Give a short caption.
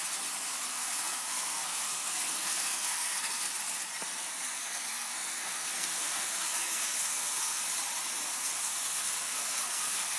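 Marx tinplate toy diesel locomotives running around three-rail tinplate track: a steady whir of the electric motors with the rattle of wheels on the metal rails, going on without a break.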